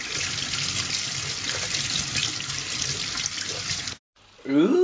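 Kitchen tap running into a stainless steel sink, water splashing over hands rinsing a handful of mushrooms; the steady rush cuts off suddenly about four seconds in.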